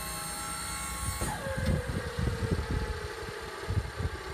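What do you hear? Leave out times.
Mitsubishi Minicab dump truck's small engine idling under an uneven low rumble.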